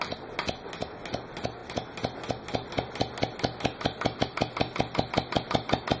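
Two-stroke weed-eater engine converted to run on compressed air, running with a sharp click and puff on every turn as the solenoid valve admits air. The beats quicken steadily, from about two to about six a second, as the engine picks up speed.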